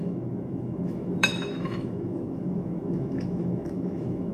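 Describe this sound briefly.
A metal spoon and fork clink against a ceramic plate while eating.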